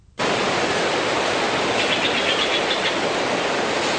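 A steady, even rushing noise that starts suddenly about half a second in and holds at one level.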